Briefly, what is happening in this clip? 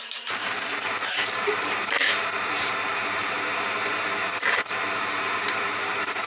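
Scattered clicks, taps and light rattles of small tools and materials being handled on a wooden workbench.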